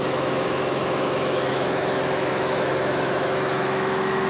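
Steady drone of ship engine-room machinery: a dense even noise with a few level hum tones, and a couple of faint clicks in the first two seconds.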